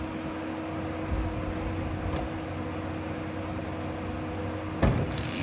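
Rimac Nevera four-motor electric hypercar sitting at the start line with a steady electric hum. Just past four and a half seconds in comes a sudden thump, then a rising electric motor whine as the car launches.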